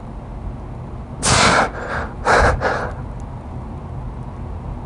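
A man's heavy breaths while straining through band-resisted overhead tricep extensions: two sharp, loud breaths about a second apart, each followed by a softer one.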